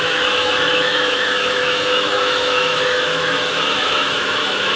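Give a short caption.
Bissell SpinWave spin mop's motor running steadily, a continuous whirring hum as its two pads spin against a hard floor.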